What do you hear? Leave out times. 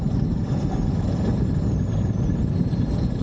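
Honda XL Varadero V-twin motorcycle running steadily on the move, with low wind noise on the microphone.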